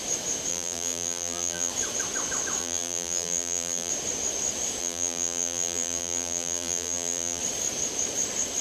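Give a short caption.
Tropical forest ambience: a steady, high, pulsing insect chorus throughout.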